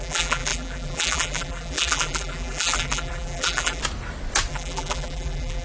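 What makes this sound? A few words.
air rifle pump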